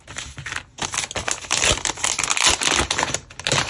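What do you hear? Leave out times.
Clear plastic sleeves and paper packaging crinkling and rustling as sticker sheets and a kraft paper envelope are handled and pulled out.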